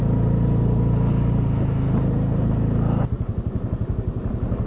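Motorcycle engine running steadily, then about three seconds in dropping to a quieter, pulsing idle.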